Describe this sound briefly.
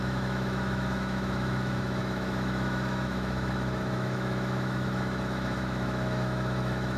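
Fishing boat's engine running steadily under way in a heavy sea, its drone over the rush of wind and water.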